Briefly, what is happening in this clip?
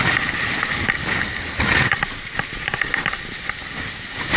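Wind buffeting an action camera's microphone as a bicycle is ridden, with scattered knocks and rattles from the bike over rough pavement. The wind swells in louder rushes.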